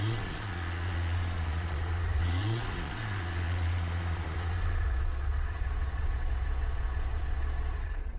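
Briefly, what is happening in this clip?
Dodge pickup's Cummins turbo-diesel straight-six idling steadily on its stock exhaust. The tailpipe has rotted off, so the exhaust exits at the muffler under the truck.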